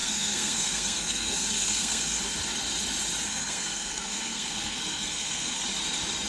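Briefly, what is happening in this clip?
BR Standard Class 4 steam locomotive 76079 hissing steadily as it stands and moves about with its coaches.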